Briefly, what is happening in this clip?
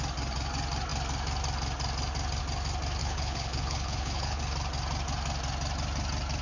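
1976 Volkswagen Type 1 Beetle's air-cooled flat-four engine idling steadily.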